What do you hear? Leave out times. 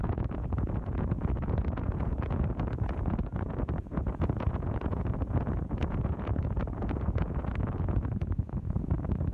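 Strong wind rushing and buffeting the microphone aboard a cruising sightseeing ship, over a steady low rumble of the vessel under way.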